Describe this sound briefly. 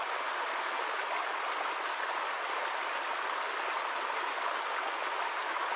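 Small stream spilling down a short cascade over rocks: a steady rush and splash of water.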